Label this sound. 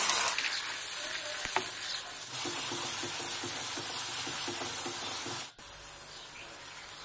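frying food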